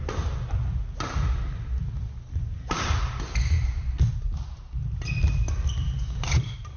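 Badminton rally: sharp hits of rackets on the shuttlecock about a second apart, with players' footsteps thudding on the sports-hall floor.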